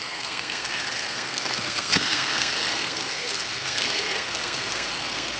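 Steady background hiss, with one sharp click about one and a half seconds in.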